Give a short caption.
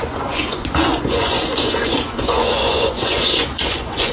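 Wet chewing and lip smacking of soft steamed pork coated in rice flour, with many short irregular clicks and squelches.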